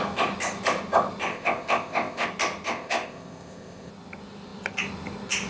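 Small hammer tapping on a block of wood, about four quick knocks a second, which stop about three seconds in. A few lighter knocks follow.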